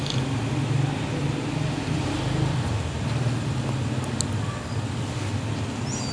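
Steady low background rumble, with a few faint clicks about the middle and a brief high chirp near the end.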